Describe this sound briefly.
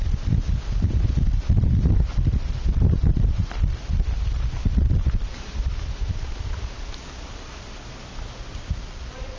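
Wind on the camera microphone: a steady hiss.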